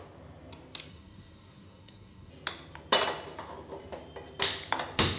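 Enamel pot being set on a gas stove burner: a handful of sharp clicks and light metallic knocks, some with a short ring. The loudest come a little past halfway and near the end.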